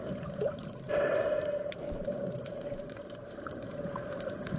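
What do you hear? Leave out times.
Underwater sound of a rough sea picked up by a diving camera.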